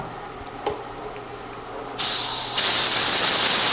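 Compressed air hissing steadily out of the drain at the base of a dental unit compressor's reservoir, starting suddenly about halfway through as the drain nut is unscrewed: the tank is being drained of air and moisture. A faint click comes about a second in.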